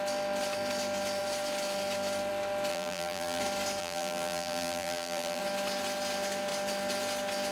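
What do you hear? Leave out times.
Electric aata chakki (flour mill and masala grinder) running steadily while grinding maize into daliya through its daliya mesh: a constant motor hum over grinding noise.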